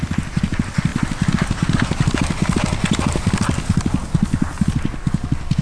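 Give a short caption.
Hoofbeats of a ridden racehorse galloping on turf.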